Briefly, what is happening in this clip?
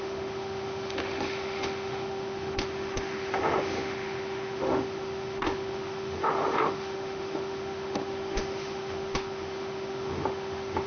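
Tiny neodymium magnet spheres clicking and clacking as magnet-ball figures are snapped together at their corners: scattered sharp clicks at irregular times.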